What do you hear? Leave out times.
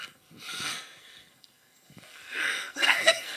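A person's wheezy, breathy vocal sounds in two bursts.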